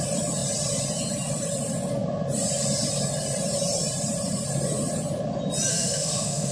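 Steady hum and hiss, with faint rubbing of a rubber door seal being pressed by hand into the groove of a steam sterilizer's door frame.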